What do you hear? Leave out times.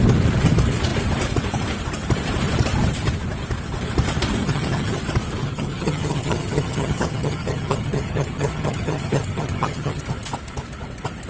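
Antique hit-and-miss stationary gas engines running, a dense mix of irregular exhaust pops and knocks.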